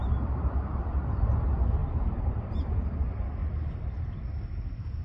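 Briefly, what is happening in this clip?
Outdoor ambience at an open hilltop lookout.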